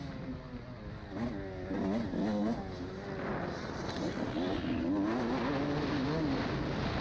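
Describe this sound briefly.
Two-stroke motocross bike engine, a Suzuki RM 125, revving hard on the track. Its pitch rises and falls as the throttle is worked.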